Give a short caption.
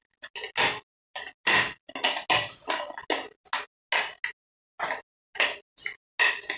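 Plastic rolling pin rolling out dough on a countertop.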